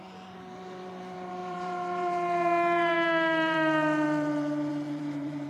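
Large electric RC model AT-6 Texan, its Axi motor spinning a 20-inch propeller, passing at speed. The propeller's buzzing tone swells to loudest about three to four seconds in and then fades, its pitch falling steadily as the plane goes by.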